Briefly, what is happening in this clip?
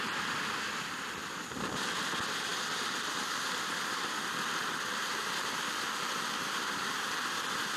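Fountain firework hissing steadily as it sprays sparks.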